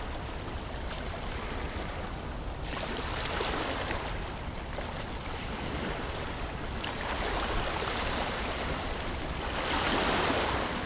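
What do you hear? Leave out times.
Nature ambience: small birds chirping in short high calls over a steady low rumble.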